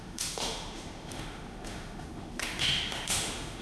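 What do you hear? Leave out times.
Hands and bodies thumping, tapping and sliding on a wooden stage floor, in scattered irregular knocks with a few short hissing swishes.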